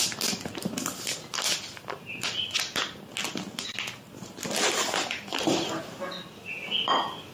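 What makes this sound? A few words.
plastic bag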